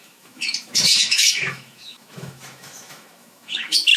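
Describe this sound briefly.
Budgerigar calling.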